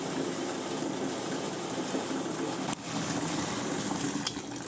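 Bathtub faucet running a steady stream into a plastic bucket of soapy water. The flow eases off near the end as the handle is turned to shut the tap.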